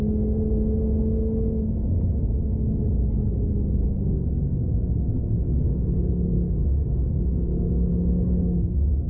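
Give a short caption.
Stage 2-tuned Audi TT RS 8J's 2.5-litre turbocharged inline-five pulling hard under full throttle, heard from inside the cabin.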